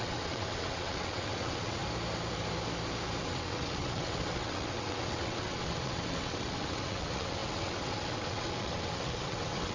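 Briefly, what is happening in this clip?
Cabin noise of a single-engine high-wing light aircraft: the propeller engine running steadily under a rush of air, through the final approach and the landing roll.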